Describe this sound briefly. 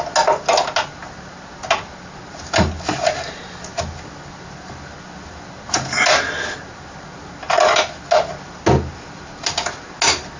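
Screwdriver and probe clicking, tapping and scraping against the hard plastic housing of a Bruder CAT D11 toy bulldozer while prying at its snap-fit tabs: irregular clicks and short scrapes.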